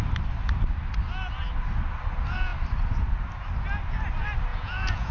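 Wind rumbling on the camera microphone, with short, distant calls rising and falling over it every second or so.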